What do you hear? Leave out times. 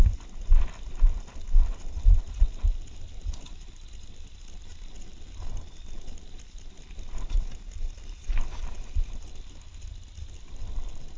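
Fishing reel being cranked, its gears clicking and whirring.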